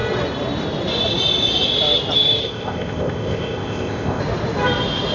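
Street ambience of a crowd talking over traffic. A loud high-pitched tone comes about half a second in and lasts under two seconds, and a shorter one sounds near the end.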